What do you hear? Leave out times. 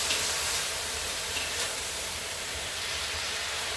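Sliced beef sizzling in oil in a wok while a spatula stirs it, scraping across the pan. The sizzle swells and eases as the meat is turned.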